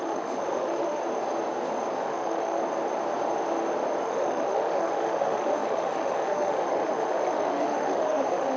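A public lift car travelling through its shaft: a steady running rumble with a faint hum whose pitch drops slightly near the end.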